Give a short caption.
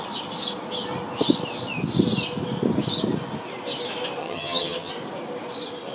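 House sparrows chirping: a run of short, sharp chirps repeated again and again.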